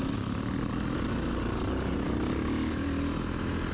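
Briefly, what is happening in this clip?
KTM enduro dirt bike's engine running under varying throttle while it is ridden over a rocky trail, with the engines of the other bikes ahead mixed in.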